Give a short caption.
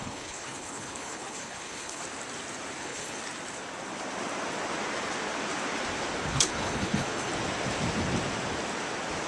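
Steady rushing of a small woodland creek.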